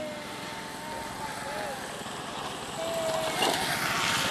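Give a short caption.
A small vehicle engine running as it passes.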